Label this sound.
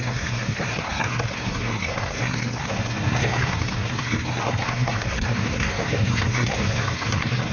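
stream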